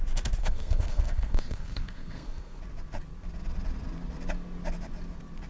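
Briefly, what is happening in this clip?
Graphite pencil scratching and scraping on drawing paper in short, irregular strokes, picked up very close by a microphone worn on the drawing wrist, with low rumble and knocks from the hand's movement.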